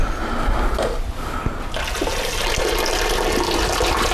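Hot cooking water pouring from a stainless steel pot into a kitchen sink as boiled rutabaga, carrot and potato are drained for mash. There is a single knock about a second in, and the pouring starts about two seconds in and grows steadier.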